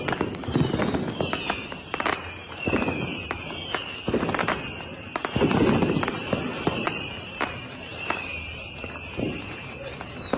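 Aerial fireworks display: shells bursting with irregular sharp bangs and crackles, several much louder than the rest, over a high wavering whistle.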